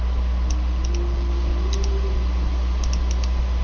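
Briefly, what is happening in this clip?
Computer mouse clicking: a handful of short, sharp single and double clicks.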